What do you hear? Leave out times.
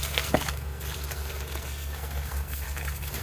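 Water pouring and gurgling out of a kitchen sink drain as a 3/8-inch hydro-jetting hose at 4000 PSI scours inside the pipe, over the steady low hum of the jetter machine running.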